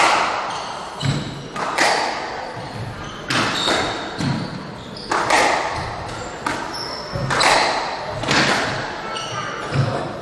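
Squash rally: the ball cracking off rackets and the court walls, about once a second, each hit echoing in the court. Low thuds and short high squeaks come between the hits.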